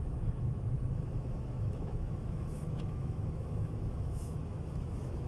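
Car engine running under gentle acceleration, with steady road noise from driving over snow, heard inside the cabin.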